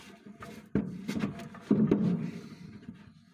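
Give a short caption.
A heavy truck gearbox being rocked and pushed to line its splined input shaft up with the clutch.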